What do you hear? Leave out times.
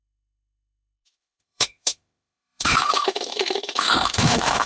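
A small plastic toy desk globe and its blue plastic stand cracking and shattering under a car tyre.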